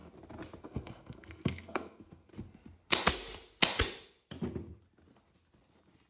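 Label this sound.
staple gun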